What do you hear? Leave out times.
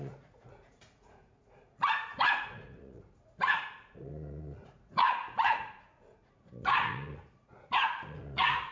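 A golden retriever puppy and an adult golden retriever trading barks and growls in a playful squabble: about twenty short, sharp barks, with low growls between them.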